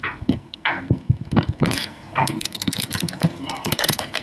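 Typing on a computer keyboard: irregular, quick key clicks with short gaps between them.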